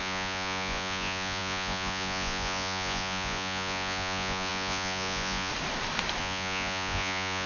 Morning atmosphere, medium rain, nearby small creek, distant traffic (handheld recorder, xy-stereo)